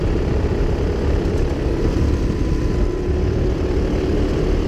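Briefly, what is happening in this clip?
Go-kart engine running at racing speed, its pitch climbing through a long stretch of acceleration, dipping as the kart slows.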